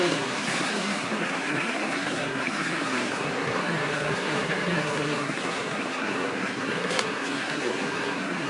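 Motorboat running slowly and steadily, with water washing around the hull and the rock walls.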